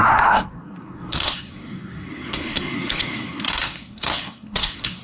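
Click-type torque wrench tightening the front brake caliper bracket bolts to 65 ft-lb: about eight sharp, irregularly spaced metallic clicks, after a brief rustle at the start.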